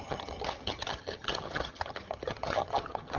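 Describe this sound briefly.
Hard plastic transport case for a DJI Matrice 210 being opened by hand: a string of clicks, knocks and rattles from its latches and lid.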